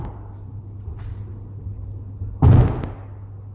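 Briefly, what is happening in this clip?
Three sudden loud impacts from a kendo bout, the stamps and strikes of attacks on the wooden hall floor.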